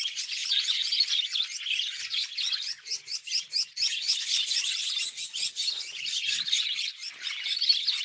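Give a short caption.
A flock of budgerigars chattering continuously, a dense overlapping mix of quick high chirps.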